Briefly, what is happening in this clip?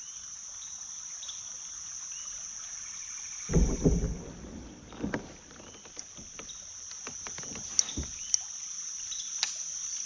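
Fishing kayak on the water.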